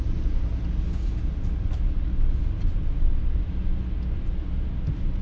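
Volkswagen Transporter campervan driving, a steady low rumble of engine and road noise.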